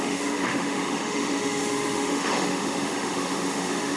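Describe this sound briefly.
Kobelco hydraulic excavator's diesel engine running steadily as it works its boom and arm, with a few faint knocks.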